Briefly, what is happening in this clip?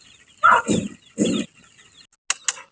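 Grey francolin hen giving short clucking calls at intervals while her downy chicks keep up a faint, rapid high peeping.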